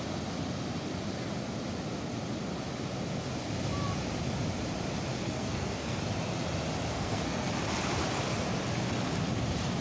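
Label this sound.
ocean waves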